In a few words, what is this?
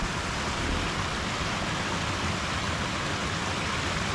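wind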